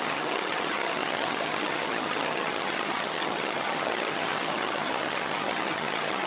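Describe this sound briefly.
Fast mountain stream rushing over rocks: a steady, loud, unbroken roar of water.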